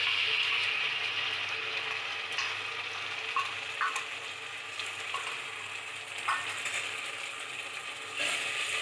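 Ground onion paste dropped into hot mustard oil in a pressure cooker, starting to sizzle loudly all at once and then settling into a steady, slowly easing fry. A few sharp clicks come through the middle, and the sizzle picks up again near the end as a spatula stirs the paste through the oil.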